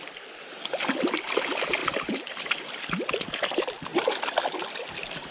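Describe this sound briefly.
Small stream running, with irregular splashing as a hooked trout is played and brought in.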